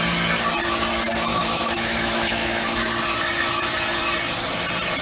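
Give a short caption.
Pressure washer running steadily, its water jet hissing against a painted canvas over a steady motor hum.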